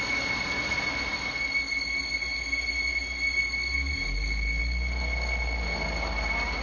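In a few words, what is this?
train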